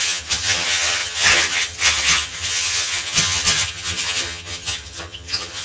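Grey plastic postal satchel crinkling and rustling with irregular crackles as it is handled.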